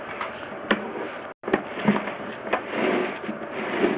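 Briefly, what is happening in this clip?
Scattered knocks, clicks and scraping from a sewer inspection camera and its push rod being handled and pulled back through a clay drain pipe.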